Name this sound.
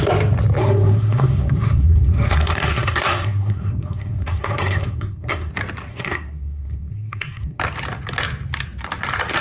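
plastic packaging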